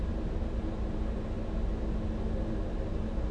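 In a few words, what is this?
background rumble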